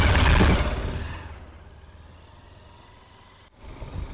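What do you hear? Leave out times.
Road vehicle noise.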